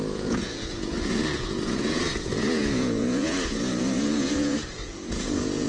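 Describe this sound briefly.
Yamaha YZ250 two-stroke dirt bike engine revving up and down hard under constant throttle changes, heard close up from the bike itself.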